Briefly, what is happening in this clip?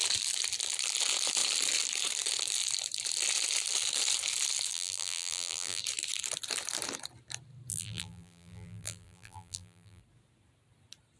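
Clear plastic wrapper crinkling and tearing as a squishy stress ball is unwrapped by hand.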